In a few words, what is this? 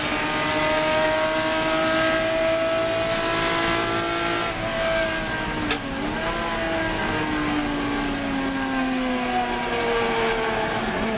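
car engine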